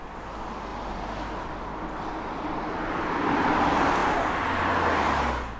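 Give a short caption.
A car driving past close by.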